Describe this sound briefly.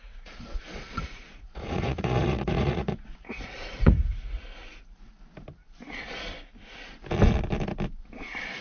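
Scraping, rustling and several sharp knocks as a panel is pushed and wrestled against an overhead opening in a boat's cabin ceiling.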